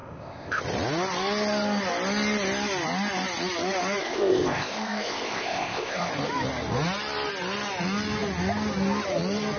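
A two-stroke chainsaw starting up suddenly about a second in and then revved up and down over and over, its pitch rising and falling in repeated swells.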